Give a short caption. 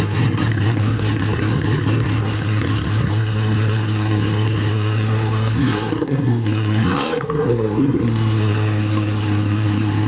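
Ferrari 360 Challenge Stradale's flat-plane V8 idling steadily, blipped in short revs that rise and drop back.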